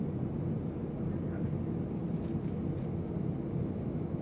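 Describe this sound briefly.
Cabin noise of an Airbus A320 taxiing after landing: a steady low rumble and hum from the engines and airframe, with a faint steady tone and scattered light clicks.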